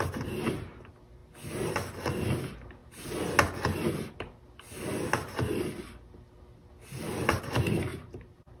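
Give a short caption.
Iron Will single-bevel steel broadhead in a KME sharpener drawn across 2000-grit abrasive in slow, light edge-trailing strokes.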